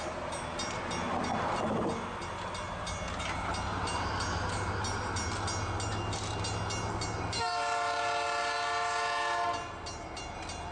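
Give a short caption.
GMTX EMD GP38-2 diesel locomotives approaching with a hopper train, engines rumbling steadily. The lead unit sounds its air horn for a grade crossing: two long blasts and a short one.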